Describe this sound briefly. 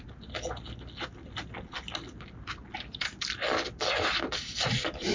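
Close-miked chewing of Thai pork noodle soup with fishballs: many quick, wet mouth clicks and crunches.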